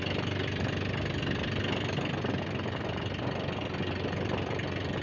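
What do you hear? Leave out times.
Motorboat engine running steadily at an even pitch, heard from on board the boat.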